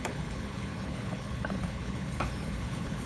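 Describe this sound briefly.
About half a dozen light clicks and taps from small clear acrylic enclosures being handled, over a steady low hum.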